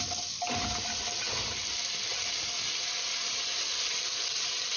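Chopped onions and spring onions landing in hot butter and sizzling, a steady frying hiss that starts suddenly as they go in.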